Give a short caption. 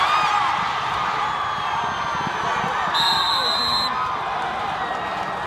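Stadium crowd shouting and cheering.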